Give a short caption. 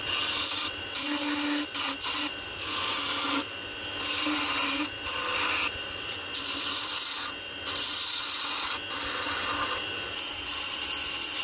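Ebony spinning on a wood lathe while a turning gouge takes repeated short cuts: a scraping rasp that comes in bursts over the lathe's steady running whine.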